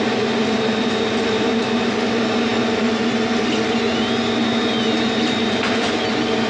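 A steady machine hum with a low drone, running evenly without a break, with a few faint ticks and short whistling glides over it.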